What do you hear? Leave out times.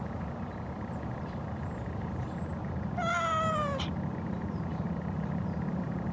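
Domestic cat meowing close up.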